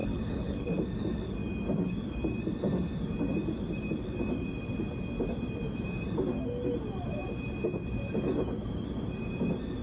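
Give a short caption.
Tobu 10050 series electric commuter train running along the line, heard from inside the cab.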